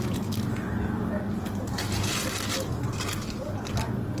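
Clear plastic packaging bags crinkling and rustling in short bursts as small accessories are handled and unwrapped, over a steady low hum.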